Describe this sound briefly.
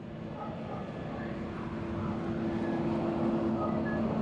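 Hydraulic elevator running, its pump unit giving a steady hum as the car travels in the shaft.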